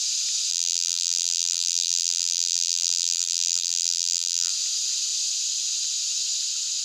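Steady high-pitched drone of a summer insect chorus in the woods. A few faint clicks and rustles come from someone shifting and getting up.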